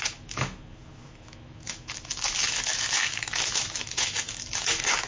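A few light clicks, a short lull, then from about two seconds in the crinkling and tearing of a trading card pack's wrapper being torn open, with one louder crackle near the end.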